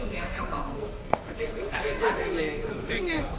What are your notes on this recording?
Walking in the temple, Traffic sound, sound of birds